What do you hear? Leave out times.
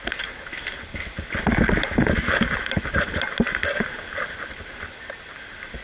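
Paintball markers firing across the field: scattered, irregular sharp pops.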